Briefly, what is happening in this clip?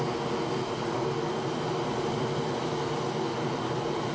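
Steady drone of jet aircraft engines.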